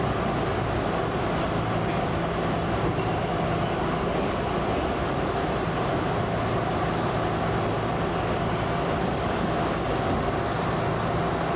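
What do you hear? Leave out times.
R68 New York City subway car running through a tunnel at steady speed, heard from inside the car: a loud, steady rumble of wheels on rail with a constant hum and occasional light clicks.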